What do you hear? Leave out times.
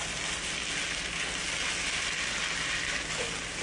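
Fried rice sizzling steadily in a nonstick frying pan, with a spatula stirring and scraping through it and now and then clicking against the pan.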